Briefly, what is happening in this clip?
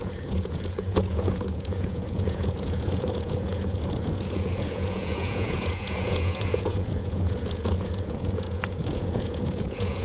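Wind rushing over an action camera's microphone while riding a mountain bike along a dirt trail, with a steady low rumble of tyres on the ground and frequent small clicks and rattles from the bike over bumps.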